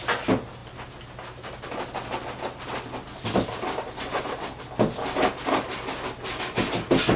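Cardboard collectible box being handled: the inner box slid out of its printed outer cardboard sleeve, with scattered short scrapes and light knocks.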